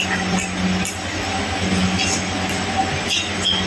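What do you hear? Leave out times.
A person eating fried fish by hand: fingers picking at the flesh and mouth sounds of chewing.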